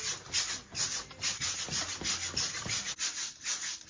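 Mini trampoline's springs and mat scraping and creaking in a quick rhythm, about four scratchy strokes a second, as someone bounces on it.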